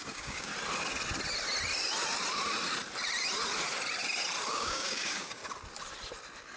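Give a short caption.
Traxxas Summit RC truck's 2700KV brushless motor and gears whining, the pitch rising and falling as the throttle is worked.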